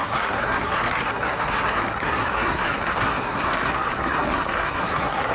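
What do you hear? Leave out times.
Wind rushing over the microphone of a moving vehicle, a steady rough noise mixed with road and engine noise, with no clear engine note standing out.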